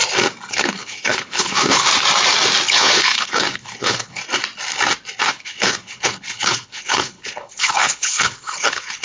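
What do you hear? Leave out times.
Ice being bitten and chewed up close. First a slab of clear ice is bitten and crunched in a steady rhythm.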